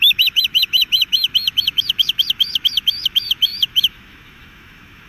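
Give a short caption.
Osprey calling.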